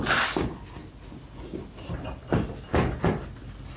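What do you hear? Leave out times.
Hands pressing pastry dough into a metal tart pan: soft rubbing and pressing with a few light knocks and clicks of fingers against the pan.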